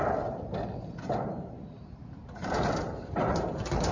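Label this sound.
sheet metal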